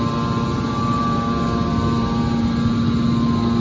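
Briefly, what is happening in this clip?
Hydraulic power unit of a metal baler running: an electric motor driving the hydraulic pump gives a steady hum with several constant tones over a rushing noise.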